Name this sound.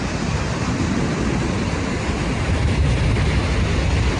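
wind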